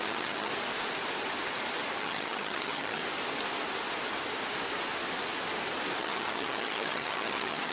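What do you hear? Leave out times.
Heavy tropical downpour: a steady, even hiss of dense rain that does not let up.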